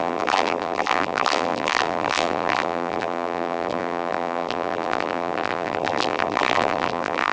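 Plastic Rubik's Cube layers being twisted by hand, a quick series of sharp clicks and clacks as the faces turn. There is a pause of a few seconds in the middle, and then a few more clicks near the end.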